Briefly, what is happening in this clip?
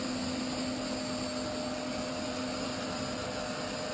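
John Deere S690 combine harvester running, its engine and threshing machinery making a steady drone.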